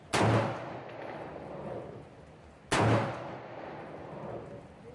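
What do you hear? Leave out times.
Smith & Wesson M&P AR-15-style rifle fired in slow, single aimed shots.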